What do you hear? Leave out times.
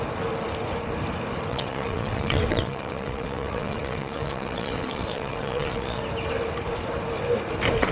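Riding noise from a bicycle on a path: a steady rumble with a steady mid-pitched whine throughout and a few short clicks.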